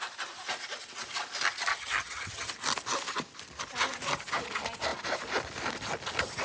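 Long-haired cat grooming itself right at the microphone: a quick, irregular run of rasping tongue licks on fur, with fur rubbing against the mic. It stops shortly before the end.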